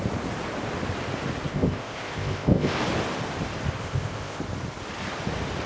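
Surf breaking and washing on a pebble beach, with wind buffeting the microphone. A louder wave surges up about halfway through.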